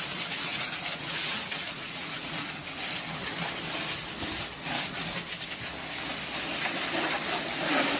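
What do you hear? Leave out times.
High-pressure water jet spraying against the metal loading ramp and gates of a livestock trailer, a steady hiss and splatter.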